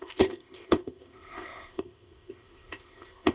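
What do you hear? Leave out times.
Hand saddle-stitching a leather sheath with two needles: waxed thread drawn through the stitching holes.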